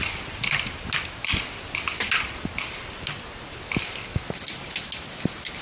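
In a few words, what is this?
paintball marker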